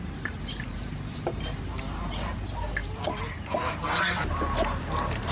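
Cleaver chopping green onions on a thick wooden chopping block: irregular knocks, more frequent in the second half. Chickens cluck in the background.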